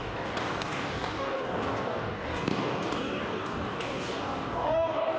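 Badminton rackets striking a shuttlecock in rallies, a string of sharp, irregular strikes, over distant chatter in a large sports hall.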